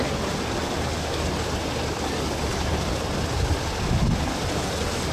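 Outdoor wind noise on the microphone with a steady low hum and a wash of water, and a brief low buffet of wind about three and a half to four seconds in.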